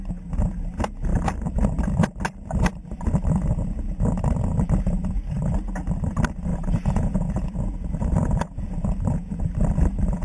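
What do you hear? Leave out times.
Suzuki Vitara 4WD crawling over rough dirt, heard from beneath the rear axle: a low, uneven engine and drivetrain rumble with frequent sharp knocks and clicks throughout.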